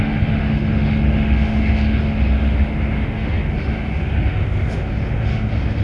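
Outdoor riverbank ambience: a steady low rumble with a faint steady hum, and birds chirping quickly in the background, most clearly in the second half.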